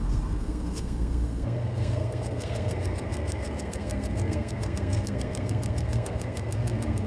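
ETA 2824-2 automatic watch movement ticking: a fast, very even ticking, about eight ticks a second, starting about one and a half seconds in and stopping just before the end, with a single click about half a second in.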